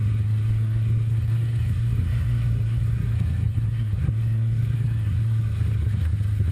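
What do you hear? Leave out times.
Motorcycle engine under way, heard close up from the front fork. Its pitch rises and falls with throttle and gear changes through the bends, over a steady rush of wind and road noise.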